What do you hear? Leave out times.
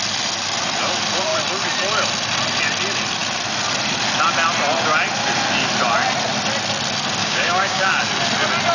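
Two Top Fuel dragsters' supercharged nitromethane V8 engines running at the starting line, a loud, steady din.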